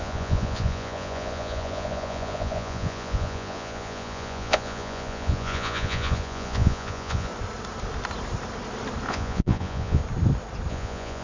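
A flying insect buzzing, a wavering hum that stops about two and a half seconds in. Low bumps and a few sharp clicks follow.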